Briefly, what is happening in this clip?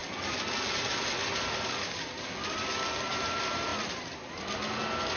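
Vacuum cleaner running with a steady high motor whine as it sucks up paper confetti.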